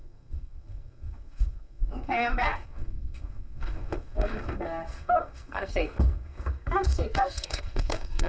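A person's voice speaking indistinctly, away from the microphone, followed by a run of sharp knocks and clicks, the loudest thump about five and a half seconds in.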